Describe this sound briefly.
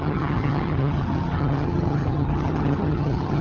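Steady wind rumble and riding noise on the microphone of a GoPro carried on a moving fixed-gear bicycle.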